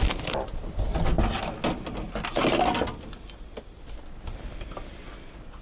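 Handling noise of a Commodore 64 circuit board: clear plastic rustling and crinkling in several bursts over the first three seconds, then fainter clicks and knocks as the board is set in among other boards in a cardboard box.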